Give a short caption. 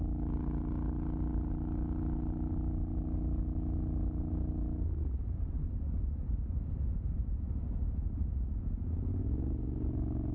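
Royal Enfield Continental GT 650's 648 cc parallel-twin engine and exhaust under way at a steady cruise.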